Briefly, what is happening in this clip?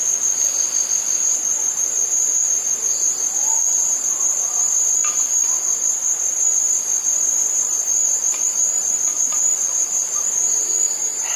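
Insects, crickets by the sound of it, trilling steadily at a high pitch.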